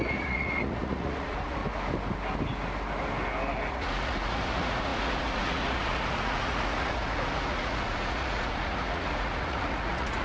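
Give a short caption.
Heavy diesel engine of a fire-brigade mobile crane truck running steadily under the crane work.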